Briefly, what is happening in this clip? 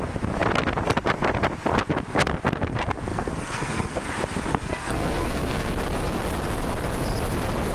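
Storm wind buffeting the microphone over heavy surf breaking on shoreline rocks.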